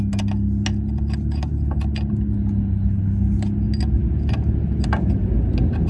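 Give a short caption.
Open-end wrench clicking and clinking against brass hose fittings as new transmission splitter air lines are tightened, over a steady low hum.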